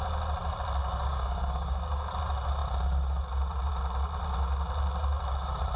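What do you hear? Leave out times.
Motorcycle engine running steadily at low speed, its pitch dipping and rising gently a few times with the throttle.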